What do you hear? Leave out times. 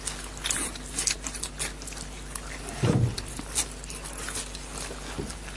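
Several people eating chowmein noodles close to the microphone: chewing and slurping, with frequent sharp clicks of forks against plates.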